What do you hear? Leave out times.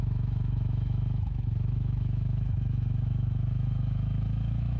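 Honda CB350 RS's 348 cc air-cooled single-cylinder engine running steadily at the exhaust, with throttle slightly raised; loud, about 90 to 97 dB on a meter at the silencer tip.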